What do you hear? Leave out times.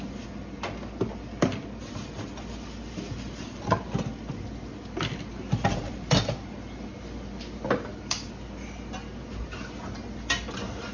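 A spoon clinking and scraping against a large metal pan as seafood is stirred in it.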